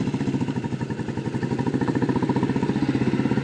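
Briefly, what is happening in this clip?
Motorcycle engines running in a rapid, even beat of firing pulses, growing a little louder as the bikes ride closer.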